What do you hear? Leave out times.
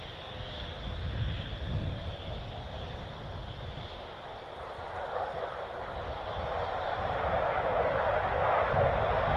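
F-15 jet engines running.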